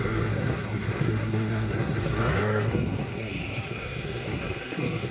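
Racing motorcycle engine running loudly, with a short rev rising in pitch about two seconds in.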